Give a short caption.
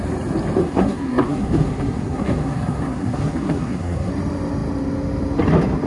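Hyundai 330LC-9A tracked excavator running steadily under load, with a screener bucket working through brick and concrete rubble.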